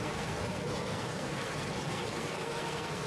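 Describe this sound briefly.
Steady rain and dripping water after a thunderstorm.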